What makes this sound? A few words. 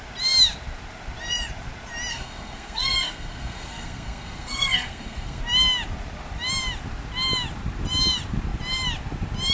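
kitten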